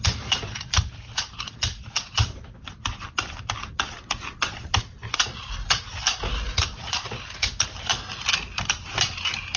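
Hand brayer rolled back and forth through acrylic paint on a gel printing plate, making a run of sharp, uneven clicks, about two to three a second, over a faint tacky hiss as the paint is spread out evenly.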